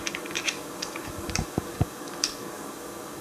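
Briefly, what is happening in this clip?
Scattered small metallic clicks and taps from bolts being handled and started into the shift fork cover of a Muncie four-speed transmission.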